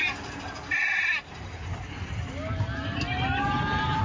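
Roller coaster mine train rumbling along its track, with riders giving two short high-pitched screams, one at the start and one about a second in, then drawn-out rising cries.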